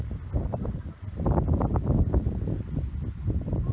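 Wind buffeting the microphone: an uneven low rumble with crackles that gets louder about a second in.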